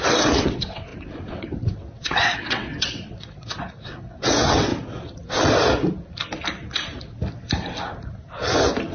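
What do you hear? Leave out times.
Luosifen rice noodles being slurped up out of spicy broth.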